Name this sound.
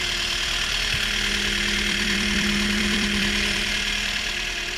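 skid steer engine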